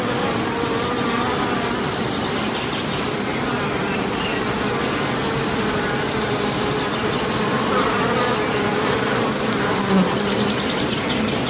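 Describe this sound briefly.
Honeybee colony humming faintly on the comb.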